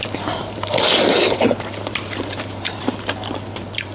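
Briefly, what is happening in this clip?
Close-miked eating of braised duck heads: many small sharp crunches and mouth clicks from biting and chewing meat and cartilage.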